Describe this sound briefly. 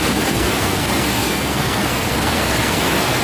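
Fresh water rushing and churning through the opened hydraulic sluice gate of a salinity-control dam: a steady, loud wash of turbulent water.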